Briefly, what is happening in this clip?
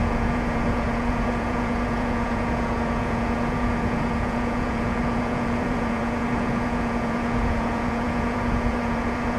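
Steady mechanical hum with a constant low tone, like an idling engine or a running fan.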